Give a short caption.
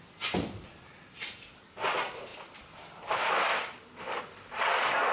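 A kettlebell and slider pad knocking and shuffling on a tiled floor as they are set down and moved.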